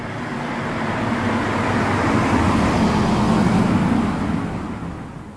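A car passing by, its engine and tyre noise growing louder to a peak about three to four seconds in, then fading away.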